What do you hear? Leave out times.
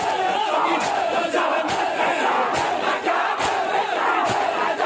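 Large crowd of men chanting a mourning noha together while beating their chests in matam, the open-hand slaps on bare chests landing in a steady, even rhythm under the many voices.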